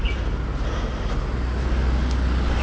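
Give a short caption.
A motor scooter riding past.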